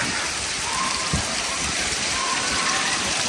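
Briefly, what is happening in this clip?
Steady hiss of falling water, starting after a brief dead silence at a cut.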